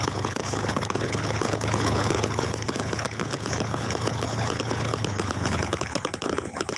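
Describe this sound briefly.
Open vehicle on the move: a steady low engine hum under heavy wind rushing and buffeting on the phone's microphone. The hum drops out briefly a few times.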